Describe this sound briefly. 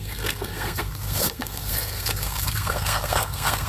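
Shallow water sloshing and trickling as a cloth mesh bag is dunked and rinsed in a muddy ditch, with many irregular small clicks and a steady low rumble underneath.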